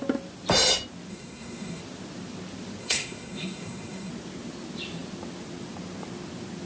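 Shimano Curado DC 151 baitcasting reel being handled and worked by hand: a quick run of small clicks at the start, a short rustling burst about half a second in, and one sharp snap about three seconds in.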